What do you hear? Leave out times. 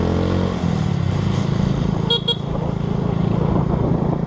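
A Suzuki Smash 115 underbone motorcycle runs along the road, its engine mixed with wind noise on a helmet camera.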